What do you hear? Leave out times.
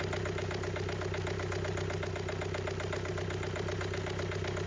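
Renault 1.5 dCi four-cylinder common-rail diesel engine idling steadily, with a fast, even diesel clatter.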